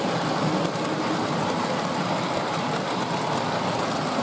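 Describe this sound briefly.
Hornby Dublo 00-gauge model locomotives and coaches running on metal track, a steady mechanical running noise of motors and wheels.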